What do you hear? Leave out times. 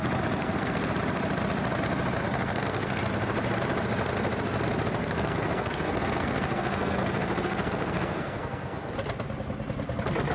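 Two vintage single-cylinder hot-bulb tractor engines, a Lanz Bulldog-type and an Ursus, running hard under load as the tractors pull against each other, with a fast, steady stream of exhaust pulses.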